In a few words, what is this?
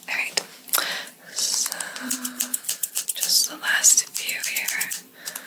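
spray bottle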